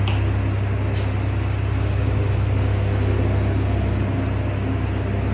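A steady low electrical or machine hum, with a few faint brief clicks.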